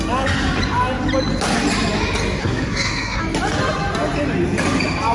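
Badminton rally: a few sharp racket strikes on the shuttlecock, the clearest about one and a half seconds in and again near the end, with short squeaks of shoes on the court floor. Voices chatter in the hall underneath.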